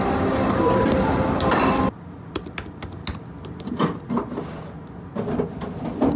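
A busy background din that cuts off abruptly about one and a half seconds in, followed by a quieter stretch of sharp, irregular clicks and taps, about a dozen, some louder than others.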